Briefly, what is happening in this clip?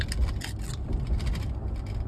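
Van running, heard from inside the cab: a steady low engine and road rumble.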